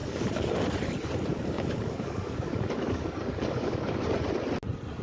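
Wind rushing over the microphone while riding a two-wheeler, a steady loud buffeting. It breaks off abruptly near the end, and a man's voice begins.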